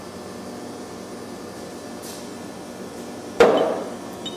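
One sharp metallic clank with a short ringing tail about three and a half seconds in, as the engine's metal main bearing caps are handled and knocked against each other or the bench. A steady low hum of room ventilation runs underneath.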